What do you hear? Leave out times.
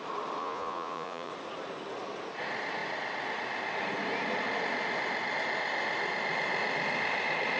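Radio-controlled scale model trucks running: electric drive and gear whine with simulated truck-engine noise.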